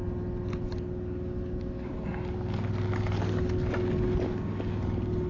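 Bicycle ride picked up by a body-mounted GoPro: steady rumble of wind on the microphone and tyres on pavement. A few clicks and rattles come through about halfway.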